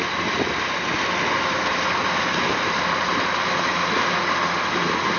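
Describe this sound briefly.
Kubota DC-105X rice combine harvester running steadily while cutting, its engine and threshing machinery making a continuous mechanical drone.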